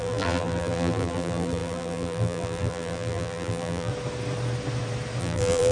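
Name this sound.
factory machinery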